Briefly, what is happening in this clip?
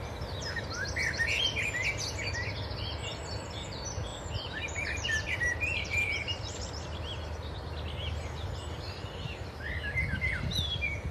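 Small birds chirping and singing in short, repeated phrases over a steady low rumble.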